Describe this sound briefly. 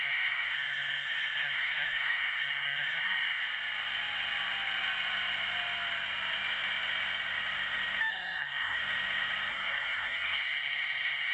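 OO gauge model train running along the track with a steady, high-pitched whirring rolling noise.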